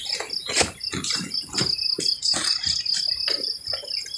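Insects trilling in a steady high pulsing drone, with scattered short knocks and rustles of cut sugarcane pieces and woven sacks being handled, the loudest about a second in.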